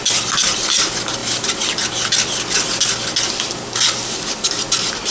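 Wooden craft stick stirring thick acrylic pouring paint in a paper cup, faint irregular scrapes and taps against the cup as drops of silicone are mixed in.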